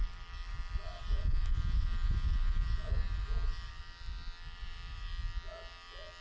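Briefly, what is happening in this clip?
Cordless electric hair clipper running with a steady buzz while it trims a beard.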